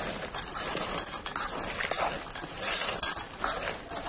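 A spoon stirring and tossing a salad of sprouted moong beans and grated carrot in a stainless steel bowl: repeated rustling, scraping strokes with light clicks of the spoon against the metal, a little faster than one stroke a second.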